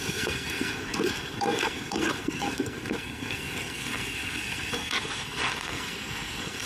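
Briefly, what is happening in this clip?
Squirrel meat sizzling in oil in an aluminium pot while it is stirred with a plastic spatula, which scrapes and knocks against the pot at irregular moments.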